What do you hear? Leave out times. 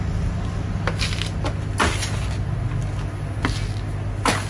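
Plastic plant pots and containers being handled: scraping and rustling with a few sharp knocks.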